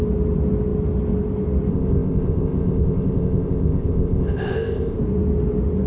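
Steady cabin noise inside an Airbus A321neo airliner: a low rumble with a steady hum. A brief higher-pitched sound cuts in about four seconds in.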